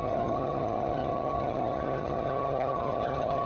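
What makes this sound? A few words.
tractor engine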